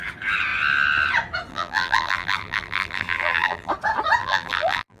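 A person laughing hard in rapid, high-pitched cackles, broken by two drawn-out squealing shrieks, about half a second in and around three seconds in. It cuts off suddenly shortly before the end.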